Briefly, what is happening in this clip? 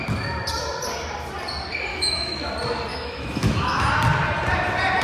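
Basketball bouncing on a hardwood gym floor during play.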